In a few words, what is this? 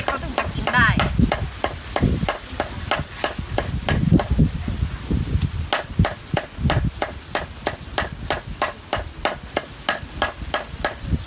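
knife chopping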